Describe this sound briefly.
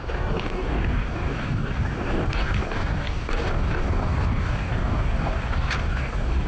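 Mountain bike riding a dirt trail: wind buffeting the camera microphone and tyres rolling over dirt and leaves, with frequent clicks and knocks from the bike rattling over bumps.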